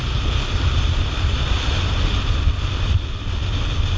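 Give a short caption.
Motorcycle riding at road speed, heard from the bike itself: heavy wind rush buffeting the microphone over the steady drone of the engine and tyres.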